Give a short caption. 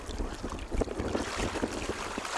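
Wind buffeting the microphone with a low rumble, over small waves lapping in the shallows.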